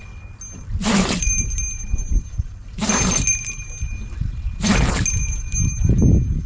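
Three hard strikes on metal, about two seconds apart, each leaving a high metallic ring, over a low rumbling noise.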